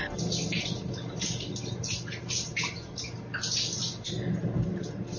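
Water running from a bathroom tap into a sink while hands scoop and splash it onto a face, with irregular splashes throughout.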